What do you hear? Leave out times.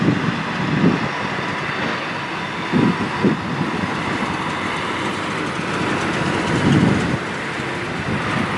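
ChME3 diesel-electric shunting locomotive approaching slowly with wagons: a steady low engine hum under irregular knocks and clanks from the wheels and couplings on the old track.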